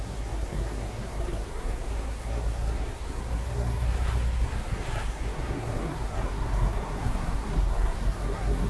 enscherange, bus line 655
A bus from the line 655 driving to Hosingen passing by on the road to Enscherange.
Enscherange, Buslinie 655
Ein Bus der Linie 655 nach Hosingen fährt auf der Straße nach Enscherange vorbei.
Enscherange, ligne de bus no 655
Un bus de la ligne 655 roulant sur la route d’Enscherange en direction de Hosingen.